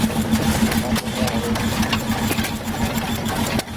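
Several antique stationary gas engines running together: a steady, rapid mechanical chugging and clatter.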